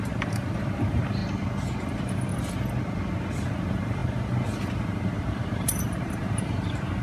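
Outdoor background with a steady low rumble and a few faint clicks, no harp notes yet.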